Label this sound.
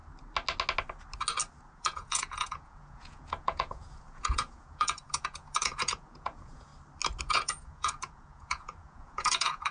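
hand tools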